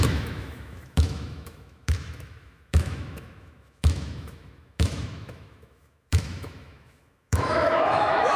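A basketball bounced seven times at an uneven, slow pace, each thud sharp and ringing out with a long echo. Near the end it gives way to the steady din of a game in a gymnasium, with voices.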